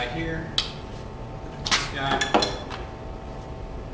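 Clinks and knocks of scanner equipment being handled in an open hard-shell carrying case, with a few sharp clicks, the loudest about two and a half seconds in.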